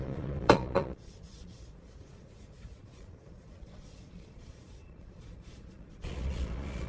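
A tissue wiping and rubbing along a gilded picture frame in soft scrubbing strokes, cleaning it before painting. A sharp tap comes a little under a second in, and a low background noise gets louder about six seconds in.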